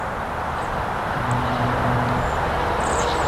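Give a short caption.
Low rumble swelling steadily louder.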